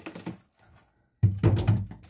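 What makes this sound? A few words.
scraping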